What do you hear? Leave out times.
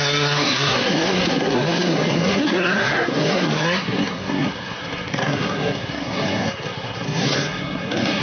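Dirt bike engines idling and revving, the pitch rising and falling over and over with throttle blips.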